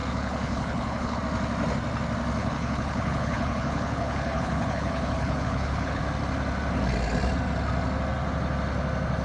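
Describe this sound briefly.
Case 4490 four-wheel-drive tractor's six-cylinder turbo diesel engine running steadily as the tractor moves slowly across a field.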